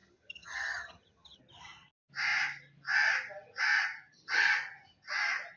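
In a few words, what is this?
crow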